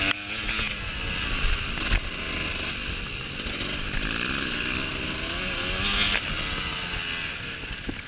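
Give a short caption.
Off-road racing motorcycle engine revving up and down under hard riding, the pitch rising and falling with throttle and gear changes.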